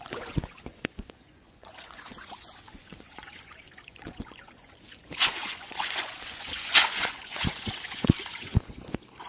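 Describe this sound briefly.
Shallow water splashing and sloshing as a wet cast net is gathered and lifted out.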